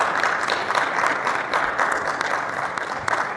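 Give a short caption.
Audience applauding.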